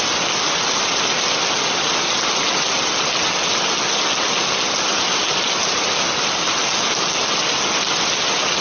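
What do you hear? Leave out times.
Steady rain falling, an even hiss of many drops that neither builds nor eases.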